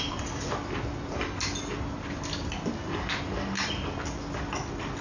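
A person chewing a mouthful of crunchy stir-fried broccoli, with irregular soft crunches and small mouth clicks.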